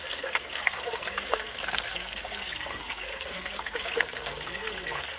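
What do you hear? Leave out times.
Mountain stream water running steadily.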